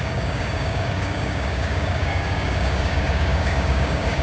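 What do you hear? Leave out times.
Approaching Norfolk Southern diesel locomotive: a steady low engine rumble that slowly grows louder as the train nears.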